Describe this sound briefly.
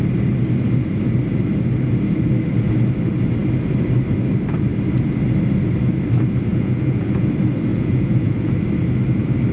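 Cabin noise inside a Boeing 737-800 airliner on approach: the steady drone of the jet engines and rushing air, with a low hum and a faint high whine running through it.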